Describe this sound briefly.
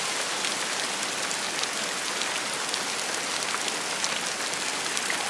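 Steady rain falling on forest leaves: an even hiss with many scattered, sharp drop ticks.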